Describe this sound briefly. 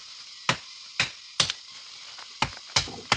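Hand-tool chopping.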